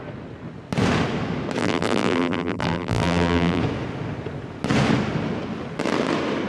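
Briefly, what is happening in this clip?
Tufano Fireworks aerial shells bursting one after another in a night display.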